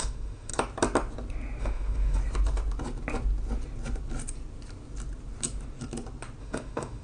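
Light scattered clicks and scrapes of a precision Torx screwdriver turning out the small T6 handle screws of a folding knife, with hands handling the knife.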